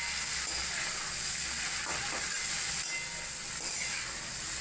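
Potatoes and long beans sizzling as they fry in a metal kadhai, with a metal spatula scraping and knocking against the pan about once a second as the spices are stirred in.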